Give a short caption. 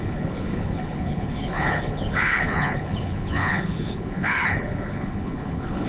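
Crows cawing: about five short caws.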